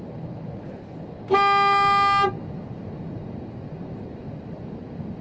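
A vehicle horn sounds once, about one and a half seconds in, a single steady beep just under a second long. Faint outdoor background noise lies beneath it.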